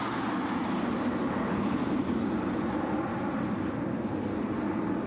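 Boeing 727's three tail-mounted JT8D turbofan engines at climb power as the jet climbs away, a loud, steady, deep rush of noise.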